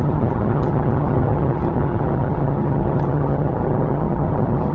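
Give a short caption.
Steady road and engine noise inside the cabin of a 2021 Nissan Micra with its 1.0-litre three-cylinder turbo petrol engine, driving along at an even pace.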